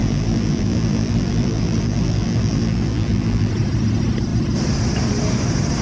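Outdoor ambience: a steady low rumble with a steady high hiss above it, and the hiss gets louder about four and a half seconds in.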